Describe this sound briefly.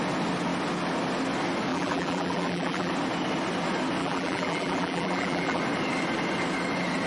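Diesel-electric locomotive R117 of a Chu-Kuang express train running with a steady engine drone.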